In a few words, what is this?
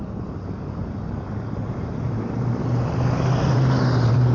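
bicycle riding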